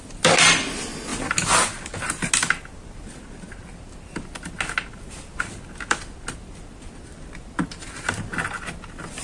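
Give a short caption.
Scattered light clicks, taps and rustles of hands handling plastic and metal parts inside an opened Acer Extensa EX2519 laptop, working at the wireless card and its antenna cables.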